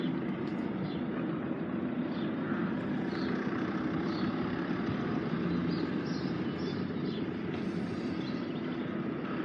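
Steady low engine hum of an approaching Class 175 diesel multiple unit, with small birds chirping now and then.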